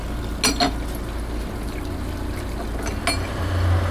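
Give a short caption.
Water lapping over a steady low hum.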